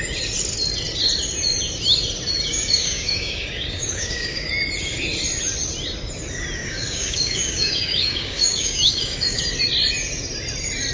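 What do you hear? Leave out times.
Many songbirds chirping and whistling at once, short overlapping calls over a faint steady hiss, busier in a few stretches.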